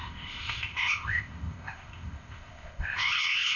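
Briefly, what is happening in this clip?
Small parrots screeching: a run of harsh calls that slide up and down in pitch.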